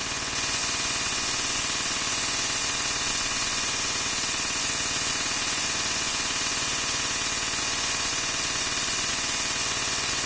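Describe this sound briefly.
Steady, loud static hiss, strongest in the high end, with faint fixed tones under it and no change or breaks at all.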